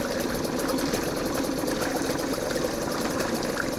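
Mercury 2.5 hp two-stroke outboard motor idling steadily in a test tub of water, just after being pull-started.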